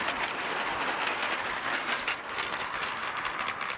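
Open passenger carriages of a 10.25 in gauge miniature railway clattering past close by, with a rapid run of wheel clicks over the rail joints. The sound eases off near the end as the last carriage goes by.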